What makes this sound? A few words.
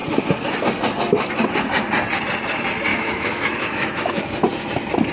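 brick mould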